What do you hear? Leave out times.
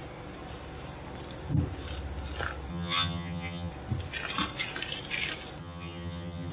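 Silicone spatula stirring wet grated-carrot batter in a stainless steel bowl: soft squelching and scraping, with a few light knocks.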